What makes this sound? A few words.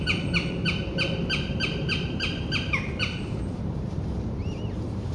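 goshawk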